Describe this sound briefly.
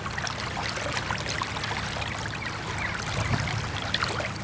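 Water lapping and trickling at the river's edge, with small splashes throughout. Underneath runs a steady low hum from the passing cruise ship.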